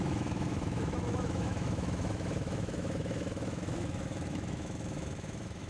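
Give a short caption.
ATV engine running steadily close by, with a fast even rattle.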